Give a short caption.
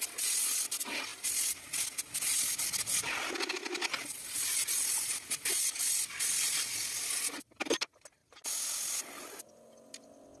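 Oxy-fuel cutting torch cutting through a steel truck chassis rail: a steady hiss with crackling from the sparks and molten metal, dropping out abruptly a few times.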